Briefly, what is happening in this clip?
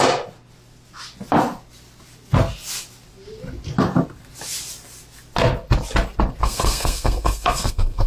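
Sharp knocks and slaps of dough being worked by hand on a wooden board.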